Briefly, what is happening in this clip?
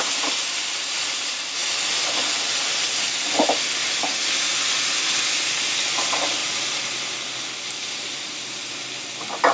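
Crushed tomatoes poured from a can into a hot oiled skillet of seared chicken, sizzling and hissing steadily, the sizzle slowly dying down as the sauce covers the pan.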